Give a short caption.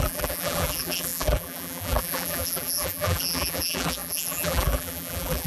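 Ultrasonic dental scaler working on a dog's teeth: a steady high-pitched whine with the hiss of its water spray and irregular clicking and scraping of the tip on tartar.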